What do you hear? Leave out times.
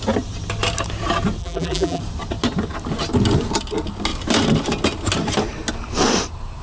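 Handling noise from a small plastic diesel tank and a wire being fed through a hole drilled in it: irregular light clicks, taps and brief scrapes of plastic and metal.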